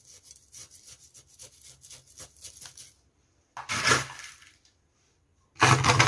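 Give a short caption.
Small black gravel spooned onto the soil of a potted succulent as a top dressing, the little stones clicking and rattling as they drop and the metal spoon scraping through them.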